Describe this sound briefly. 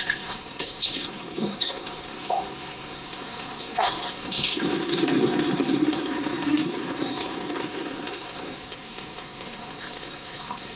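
A stainless steel pot of mussels in broth on the stove, quiet apart from a few light clicks.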